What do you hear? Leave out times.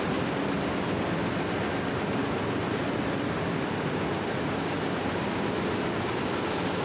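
Cotton comber machines running: a loud, steady mechanical din that does not change.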